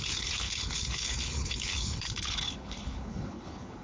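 Aerosol spray paint can in use: a hissing spray mixed with quick metallic rattling and clicking, which stops about two and a half seconds in.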